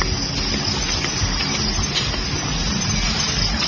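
Steady night ambience at a shallow rocky river: a low rush of moving water under a continuous high drone, with a few faint clicks.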